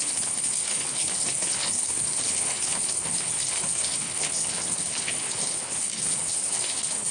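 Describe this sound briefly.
Steady rain falling on hard rooftop surfaces: a dense hiss peppered with many small, sharp ticks of drops striking nearby.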